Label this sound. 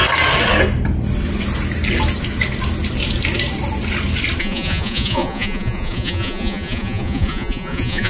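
fish scaling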